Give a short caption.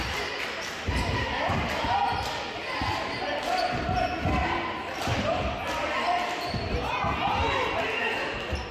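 Basketball being dribbled on a hardwood gym floor, its bounces echoing in a large hall, amid players' and spectators' voices calling out.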